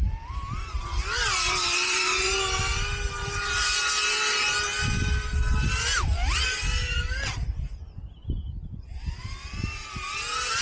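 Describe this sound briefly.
FPV quadcopter's brushless motors whining as it flies.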